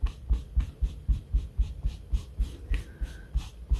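A damp scrap of velvet rubbed briskly back and forth over velvet pile, a faint brushing scrape at about four strokes a second, each with a soft dull knock. The pile is being dampened so that crushed fibres lie back down.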